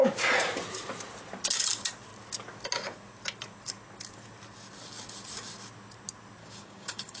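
Light metallic clicks, taps and scrapes of a steel feeler gauge set being worked in the valve gap between rocker arm and valve stem, with a brief louder sound near the start. The gap is too small: the feeler blade is pinched.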